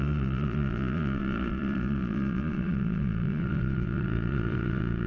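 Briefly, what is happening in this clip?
Motorcycle engine heard from on board while riding, its pitch rising and falling repeatedly with the throttle, over steady wind noise.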